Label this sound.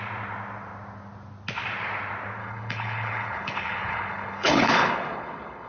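revolver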